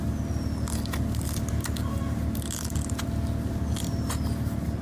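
Knife cutting and prying into the pared top of a tender green coconut: a series of short crunchy scrapes and clicks as the blade works through the soft shell and white flesh, over a steady low hum.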